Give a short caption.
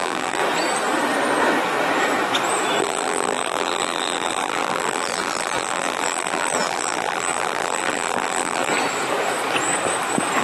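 Woodland ambience: a steady rushing background hiss with long series of very high, thin bird calls repeating throughout.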